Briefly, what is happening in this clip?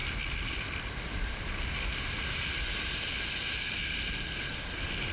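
Wind buffeting the microphone in a steady low rumble, with a steady high whine running underneath.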